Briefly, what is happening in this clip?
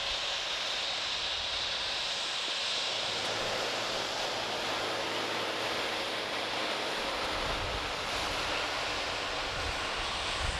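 Supermarine Spitfire's Rolls-Royce Merlin V12 engine droning steadily as the aircraft comes in low and lands.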